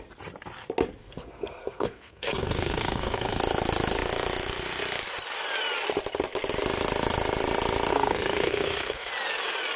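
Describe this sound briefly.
A few faint knocks.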